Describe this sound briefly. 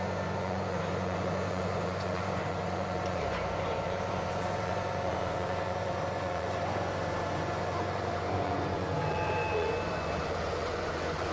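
Norfolk Southern GP38-2 diesel-electric locomotive's EMD 16-645 two-stroke V16 running at low throttle while shunting.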